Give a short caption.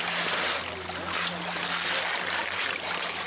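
Sea water washing and lapping at the shore, with faint distant voices.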